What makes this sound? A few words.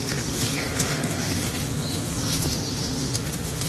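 sheep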